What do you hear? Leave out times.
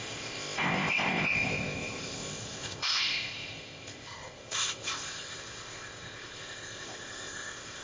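Fiber laser tube cutting machine at work: a steady mechanical hiss broken by several louder metallic clanks and hissing bursts.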